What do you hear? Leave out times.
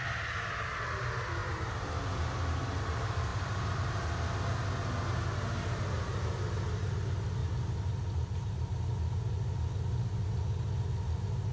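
2005 Pontiac GTO's LS2 V8 with long-tube headers and SLP exhaust coming down off a dyno pull.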